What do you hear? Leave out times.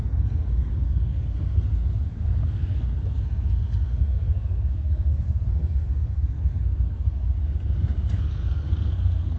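Steady low rumble of a double-stack intermodal freight train's container cars rolling past.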